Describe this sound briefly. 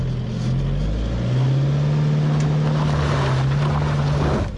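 A four-wheel drive's engine working under load as it tows an off-road caravan over rocks.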